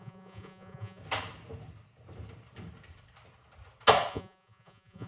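Three short, sharp knocks, the loudest about three and a half seconds in, over a low background rumble.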